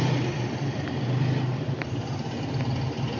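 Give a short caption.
National F-EY149 140 cm industrial ceiling fan running, a steady low motor hum under the rush of air from its blades, with a few faint ticks. It turns slowly, which the owner puts down to a weakened capacitor.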